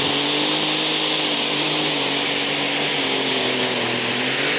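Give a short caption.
Turbocharged diesel pulling tractor running flat out under load, its engine pitch wavering up and down.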